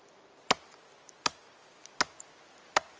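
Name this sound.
hatchet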